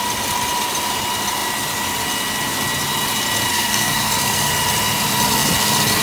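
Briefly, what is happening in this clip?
CNC diamond wire stone saw running while cutting a stone block.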